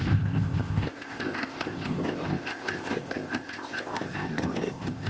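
Car engines running as vehicles drive slowly past in a line, with one engine revving up about four seconds in.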